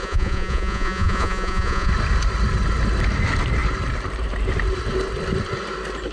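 Bicycle rolling down a rough dirt track: tyre and frame rumble mixed with wind buffeting the microphone.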